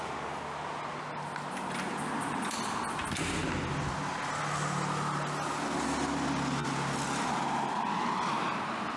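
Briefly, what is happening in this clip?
Street traffic noise through an open balcony door.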